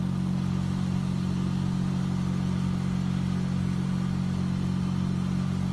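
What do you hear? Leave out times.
Small outboard motor on a canoe running at a steady cruising speed, a constant low drone that holds one pitch.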